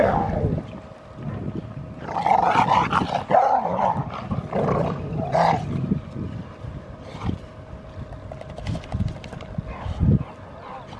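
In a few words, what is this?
dog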